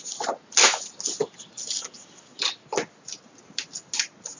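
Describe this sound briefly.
Paper being handled on a craft table: a series of short crackles and rustles.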